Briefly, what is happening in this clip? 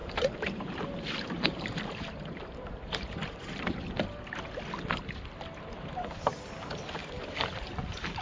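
Choppy sea water slapping and splashing irregularly against a kayak hull, over a low rumble of wind on the microphone.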